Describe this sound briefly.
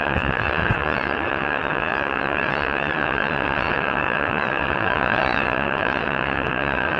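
Steady roar of Niagara Falls, water pouring over the falls and churning in the gorge below.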